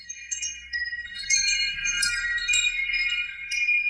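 Wind chimes tinkling: scattered bright strikes over a cluster of long ringing tones, fading near the end.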